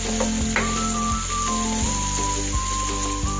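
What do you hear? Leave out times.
Sliced onions and cumin seeds sautéing in hot oil in a nonstick pan, sizzling steadily as a spatula stirs them.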